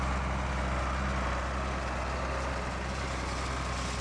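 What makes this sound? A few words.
tractor engine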